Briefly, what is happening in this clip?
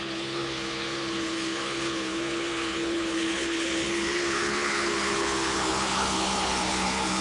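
Modified pulling pickup's engine running at full throttle under heavy load as it drags a weighted pulling sled, holding steady at high revs.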